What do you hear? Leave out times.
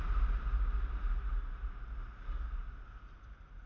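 Piaggio X9 scooter riding through slow city traffic, heard from a camera mounted on the scooter.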